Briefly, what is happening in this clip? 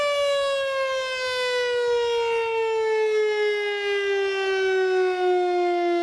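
STH-10 fire siren sounding a steady high tone.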